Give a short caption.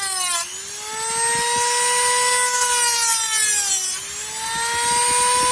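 Handheld rotary tool with a cut-off disc cutting through a metal ring.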